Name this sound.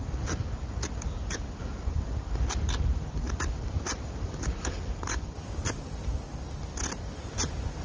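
knife whittling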